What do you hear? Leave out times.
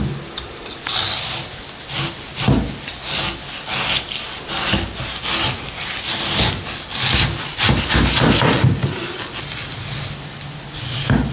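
Kitchen knife slicing through a raw tuna loin on a plastic cutting board: quiet, soft tearing and rubbing strokes as the blade draws through the flesh, with hands handling the fish between cuts.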